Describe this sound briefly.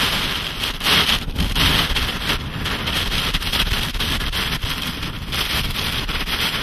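Hurricane-force wind and heavy driving rain battering the microphone.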